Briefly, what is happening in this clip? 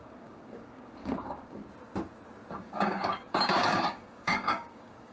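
Ceramic dishes clinking and knocking together as a plate is taken down from a stack of dishes. A series of short clatters.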